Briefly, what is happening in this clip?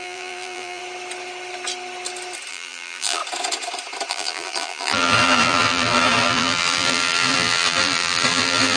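A few clicks and knocks.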